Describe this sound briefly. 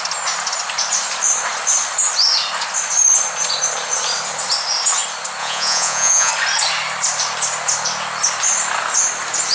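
Birds calling and chirping over a steady high insect drone.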